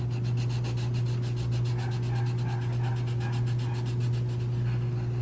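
Coloured pencil scribbling on paper in rapid, even back-and-forth strokes, colouring in a shape; the scribbling stops about four and a half seconds in. A steady low hum runs underneath.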